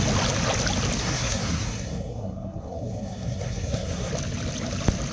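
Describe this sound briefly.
Muddy floodwater running fast and steadily through a net fish trap.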